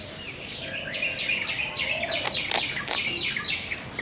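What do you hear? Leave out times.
Small birds chirping and twittering.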